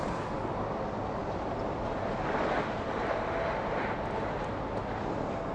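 Snowboard sliding down a groomed slope, a steady scraping rush of the board's base and edges on the snow, with small swells in the hiss around two to four seconds in.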